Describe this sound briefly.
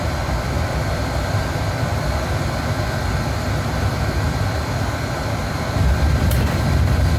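Inside a Mercedes-Benz Citaro C2 G articulated city bus under way.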